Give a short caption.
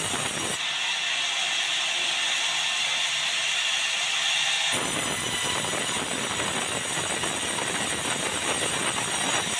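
Sawmill band saw and its machinery running steadily through timber, a loud continuous mechanical noise whose character changes abruptly several times.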